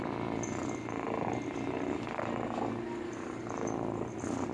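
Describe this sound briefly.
Eight-week-old teething kitten purring steadily, heard close up, while it chews and mouths a fleece baby blanket, with soft scratchy rustles from the fabric.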